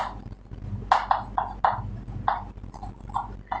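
Chalk writing on a chalkboard: a string of short taps and scrapes in an uneven rhythm, about a dozen strokes.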